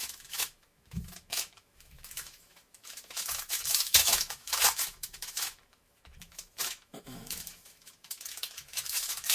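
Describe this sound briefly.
Foil wrappers of 2023 Panini Phoenix football card packs crinkling and tearing as hands rip the packs open one after another.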